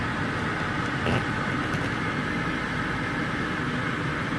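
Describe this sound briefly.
Steady noise inside a car's cabin with its engine running, in slow traffic.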